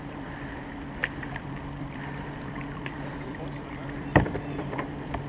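Small knocks and clicks of gear against a plastic kayak hull, with one sharper knock about four seconds in and another near the end, over a steady low hum.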